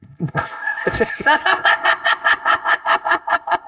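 A person laughing hard, a quick regular run of 'ha' pulses, about six a second, starting about one and a half seconds in. A short sharp knock just before it.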